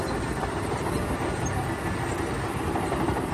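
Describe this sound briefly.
Large Caterpillar crawler bulldozer working: its diesel engine running steadily under load, with the clatter of its steel tracks.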